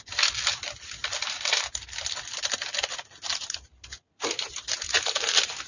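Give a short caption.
Clear plastic zip bags of small craft mirrors crinkling and tearing as they are handled and opened, in irregular bouts of rustling with short pauses.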